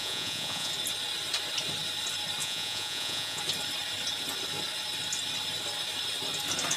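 Kitchen tap running steadily, the stream pouring over a sharpening stone held under it and splashing into a stainless steel sink as the stone is wetted before sharpening.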